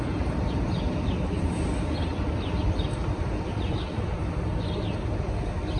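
Street ambience: a steady low traffic hum with birds chirping, many short high falling chirps scattered throughout.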